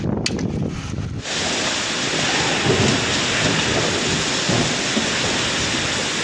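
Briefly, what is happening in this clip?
Storm wind and heavy driving rain as a loud, even rush of noise, with wind buffeting the microphone.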